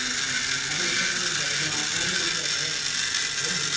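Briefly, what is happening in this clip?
Small permanent-magnet DC motor and gearbox running, its pinion driving the rack down to lower the bridge deck.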